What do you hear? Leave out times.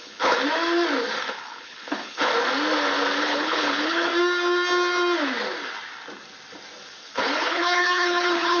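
Electric blender (mixer-grinder) grinding tomatoes with water in repeated short pulses, about seven.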